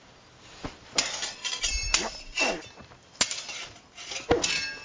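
Swords clashing in a fight: a series of sharp metallic clangs, several of them ringing briefly, mixed with duller thuds.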